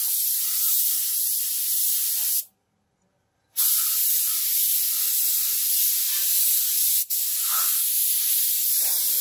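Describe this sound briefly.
Paint being sprayed onto metal jack parts: a steady hiss.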